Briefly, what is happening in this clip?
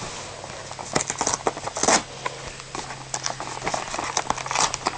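Hands opening a cardboard phone box and handling plastic packaging.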